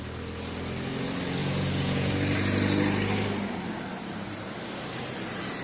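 A car passing at low speed, its engine growing louder for about three seconds, then fading as it moves on down the street.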